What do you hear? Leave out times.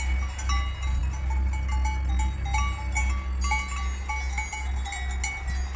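Alpine coaster sled rolling up its metal track.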